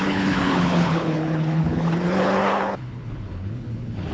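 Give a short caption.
Small rally cars on a gravel stage, their engines revved hard and climbing and dropping in pitch through gear changes and corners. Loud spells of gravel and tyre noise come as the cars pass close, one car after another.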